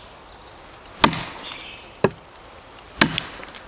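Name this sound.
knife batoning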